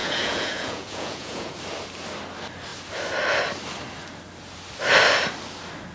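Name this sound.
breathing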